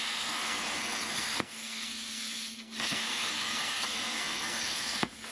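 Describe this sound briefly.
Handheld air plasma cutter, a PrimeWeld Cut60, cutting slots in 1/8-inch stainless steel angle.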